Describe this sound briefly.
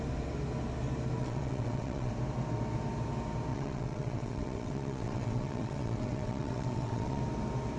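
White 145 tractor's diesel engine running steadily while driving, heard from inside the cab, with a steady whine over its low drone.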